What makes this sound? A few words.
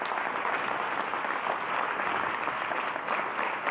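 audience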